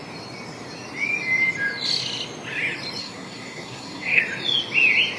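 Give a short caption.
Sparrows chirping.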